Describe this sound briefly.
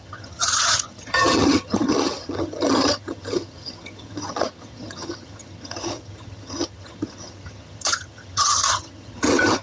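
Close-up eating sounds: crisp cheese twist sticks being bitten and chewed with loud crunching.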